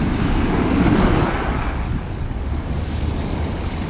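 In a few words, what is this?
waves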